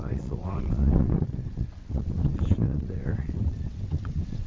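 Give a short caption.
Wind buffeting the microphone.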